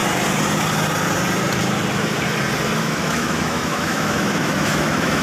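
A steady, even mechanical drone with a hiss over it, holding level throughout.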